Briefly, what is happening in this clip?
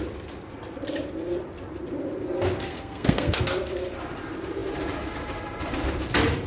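Domestic pigeons cooing over and over, several birds calling in turn. A few sudden thumps break in.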